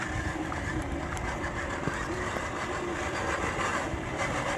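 Redcat Gen 8 RC crawler's electric motor and gears running as it drives along a wet, muddy trail, under a steady rushing noise, with a few light clicks.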